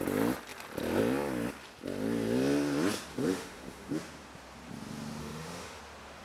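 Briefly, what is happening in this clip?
A Beta 300RR two-stroke enduro motorcycle rides past close by.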